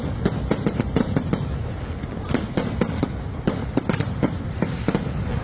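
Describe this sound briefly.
Kerala temple-festival fireworks (koothu vedikkettu).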